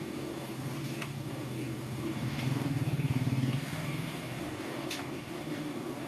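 A motor vehicle engine running nearby, swelling louder and pulsing rapidly for about a second near the middle, over the steady hiss of pakoras deep-frying in hot oil in an iron karahi. A few sharp metal clicks from the ladle against the pan.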